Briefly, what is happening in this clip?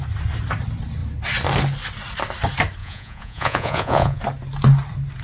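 Page of a picture book being turned by a gloved hand.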